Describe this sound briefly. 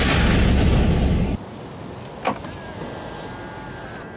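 Sharp clicks and knocks as the folding rear access ladder on a Land Rover Defender 110 is handled.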